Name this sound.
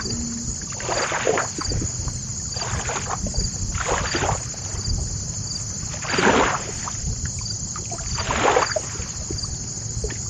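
waves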